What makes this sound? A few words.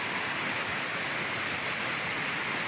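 river rapids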